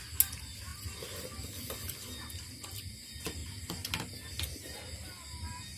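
Light, scattered clicks and clinks of eating utensils against bowls during a meal of congee, a few sharp taps spread irregularly over a quiet background.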